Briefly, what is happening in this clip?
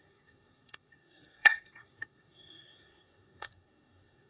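Sharp clicks and snaps of small hard parts being worked by hand while fitting a front coupling to a toy train engine.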